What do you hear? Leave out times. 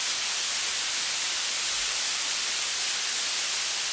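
Steady hiss of recording noise, strongest in the high frequencies, unchanging throughout, with no other sound standing out.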